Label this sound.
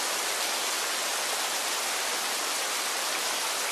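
rain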